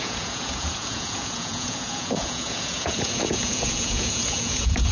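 Water running from an outdoor standpipe tap into a garden hose, a steady hiss, with water spraying from the leaky hose coupling at the tap. A few faint knocks, and a low rumble near the end.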